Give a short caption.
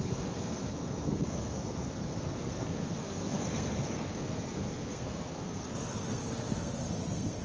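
Heavy storm surf breaking continuously on a rocky shore, a steady wash of waves and foam, with wind buffeting the microphone.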